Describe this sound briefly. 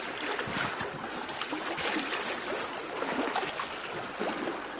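Bow wave of the three-masted schooner STS Malcolm Miller under sail in light wind, heard from the lee quarter.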